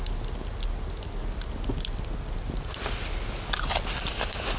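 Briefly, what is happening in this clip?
Small wood campfire crackling, with sharp, irregular snaps and pops, alongside light clicks and rustles of food being handled and prepared.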